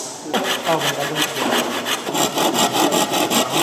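Quick back-and-forth scraping strokes, like a hand saw or rasp working a board, about five a second, starting about half a second in.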